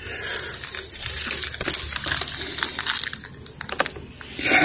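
Hand squeegee's rubber blade dragged across wet skylight glass: irregular scraping and rubbing with scattered clicks, louder near the end.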